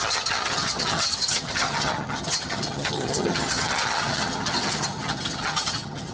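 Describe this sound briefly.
Giant pair of metal hoop wheels rolling over pavement, a continuous rattling clatter of many small clicks and knocks from metal on the ground and the frame's joints.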